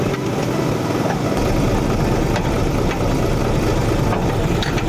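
Mitsubishi Fuso 6D15 inline-six turbo diesel engine idling steadily, heard from underneath the truck, with a deeper low rumble coming in about one and a half seconds in.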